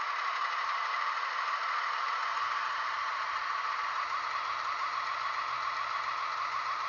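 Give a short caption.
ESU LokSound V4.0 sound decoder in a Märklin H0 V160 model locomotive playing a steady diesel-engine sound through its small speaker.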